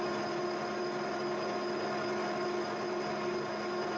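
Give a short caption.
Milling machine spindle turning a boring bar that cuts the worn exhaust-slip-joint bore of a John Deere 8000-series exhaust manifold, running steadily.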